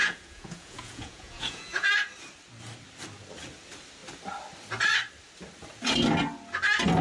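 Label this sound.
chicken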